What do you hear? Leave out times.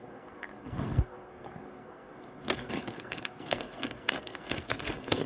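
Hands working with in-shell salt-and-pepper pistachios and their bag.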